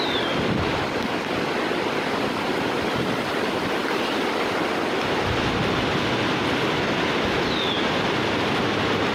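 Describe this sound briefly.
Shallow creek running over rocks: a steady rush of water.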